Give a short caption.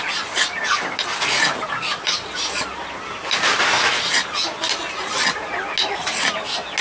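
Knife blade being sharpened on a stone.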